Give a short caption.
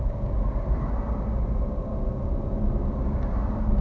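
Low engine and tyre rumble heard inside a car's cabin as it moves off in city traffic and drives along.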